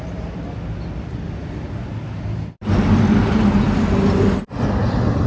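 Heavy road traffic rumbling, with trucks passing, in short clips cut together abruptly; the middle stretch, from about three seconds in, is the loudest.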